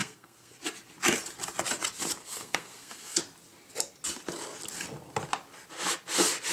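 Cardboard box being opened and handled: a string of short scrapes, rustles and knocks of cardboard and paper, with louder bursts about half a second in and near the end.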